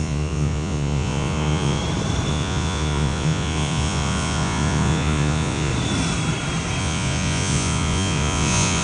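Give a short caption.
Blue Angels F/A-18 Super Hornet twin turbofan jet engines running at taxi power, a steady low rumble.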